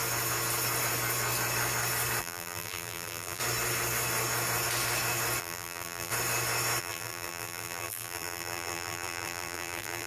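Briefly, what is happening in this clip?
Lavazza LB 4710 espresso machine humming steadily.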